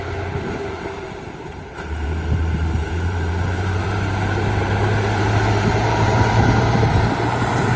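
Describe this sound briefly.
Heavy diesel engine of earthmoving machinery running hard, its low engine note stepping up and down in pitch.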